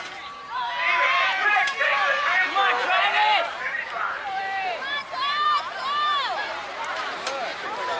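A BMX starting gate drops with a single sharp clack right at the start, then spectators shout and yell excitedly without a break as the riders race away.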